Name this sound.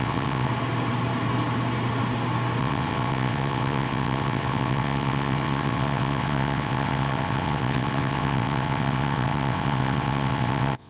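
soldering gun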